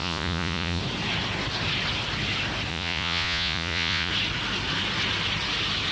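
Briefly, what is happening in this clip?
Steam locomotive running at speed and working hard, its exhaust and running gear merging into a steady roar over a low rumble.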